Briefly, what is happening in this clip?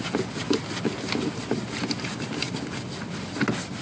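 Phillips screwdriver backing a screw out of a Combi Coccoro car seat's plastic shell: faint, irregular small clicks and scrapes as it is turned.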